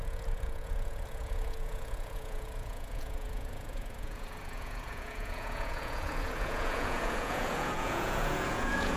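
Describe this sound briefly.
Road traffic beside a suburban road over a constant low rumble of wind on the microphone.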